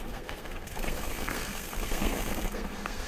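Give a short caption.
Electric mountain bike ridden along a rough dirt singletrack: steady tyre and trail noise with a low rumble, and frequent clicking and rattling from the bike over the bumps.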